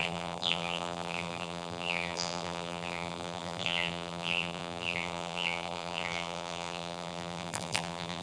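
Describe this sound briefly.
Woodland ambience.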